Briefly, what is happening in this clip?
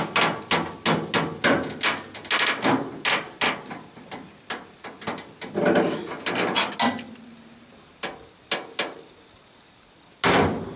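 Sheet-metal grille and trim of a 1966 Chevrolet Biscayne being pried and bent in place with a wooden stick and pliers.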